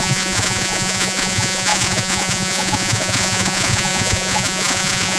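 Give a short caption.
Hailstorm pelting a concrete pool deck, patio and pool water.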